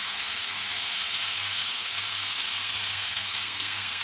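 Chicken thighs frying in oil in a frying pan, a steady sizzle.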